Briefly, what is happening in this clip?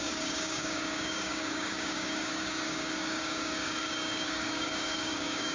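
Realm BY01-HBE 1500 PSI 11 A electric pressure washer running steadily under load: a constant motor-and-pump hum with a high whine, over the hiss of the water jet striking a hard floor.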